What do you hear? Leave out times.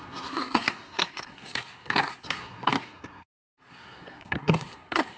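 Skateboard on concrete during fakie kickflip attempts: the tail popping, the deck clattering and slapping down on the ground, with the wheels rolling between the hits.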